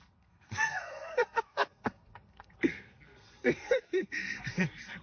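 Men's voices talking indistinctly from about half a second in, with a few short clicks among them.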